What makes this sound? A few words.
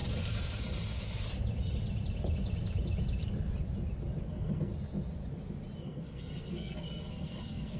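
garden hose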